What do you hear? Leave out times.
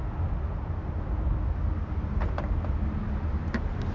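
A steady low rumble with a few light clicks and knocks of handling.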